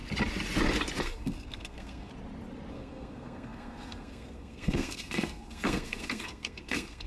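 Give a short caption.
Grocery shopping being loaded into a car's open rear hatch.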